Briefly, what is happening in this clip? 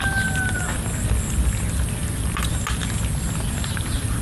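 A rooster crowing.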